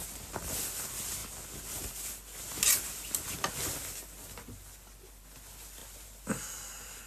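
Handling noises at a sewing table: fabric rustling and scattered light clicks and taps. About two-thirds of the way in there is a sharper click, then a faint steady high tone.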